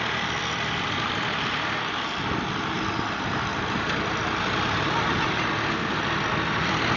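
Two diesel farm tractors running steadily as they pull trailers loaded with rice sacks, the engine noise growing a little louder near the end as they come closer.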